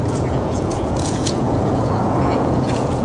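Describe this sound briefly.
Indistinct voices over a steady low outdoor rumble, with faint scattered clicks.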